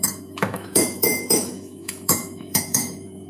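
A metal teaspoon clinking against kitchenware: about ten sharp, ringing clinks at an uneven pace, stopping about two and a half seconds in.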